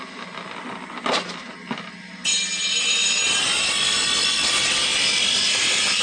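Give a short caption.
Circular table saw ripping a thick wooden plank lengthwise: a loud, high hissing cut with a steady motor hum beneath.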